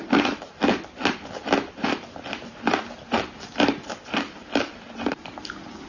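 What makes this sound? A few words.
ice chewing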